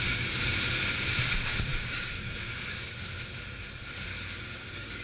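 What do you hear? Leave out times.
Honda VFR750's V4 engine running at a steady note under wind and road noise while riding.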